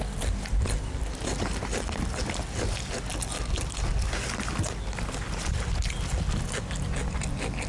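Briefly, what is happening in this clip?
A person eating with the microphone close, biting and chewing crunchy food in a run of irregular crisp crunches and smacks. A low steady rumble runs underneath.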